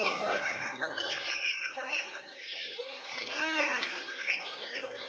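Caged white-rumped shamas (murai batu) singing, with quick rising and falling whistled phrases, clearest about a second to one and a half seconds in, over a crowd chattering.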